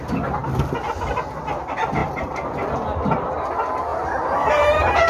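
A large flock of Lohmann Brown laying hens clucking, many overlapping calls at once. A louder, longer call stands out near the end.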